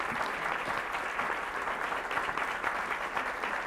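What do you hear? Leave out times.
Audience applauding steadily, welcoming a speaker who has just been introduced.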